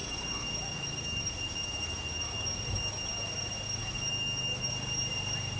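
Cicadas singing one continuous, high-pitched whine that holds steady without a break.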